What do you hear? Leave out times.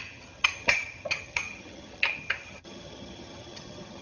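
Wooden rolling pin knocking and rolling on a wooden board as roti dough is rolled out.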